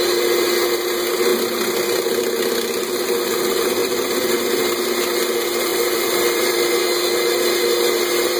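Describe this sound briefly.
Central Machinery wood lathe and a cordless drill running together, the drill's spinning sanding pad pressed against the turning bowl: a steady motor hum with a sanding hiss.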